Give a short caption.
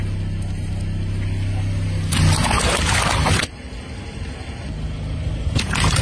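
Car tyre rolling onto water balloons on asphalt, bursting them with crackling pops and splashes in three bouts.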